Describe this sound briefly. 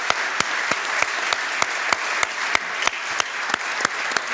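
A chamber full of people applauding.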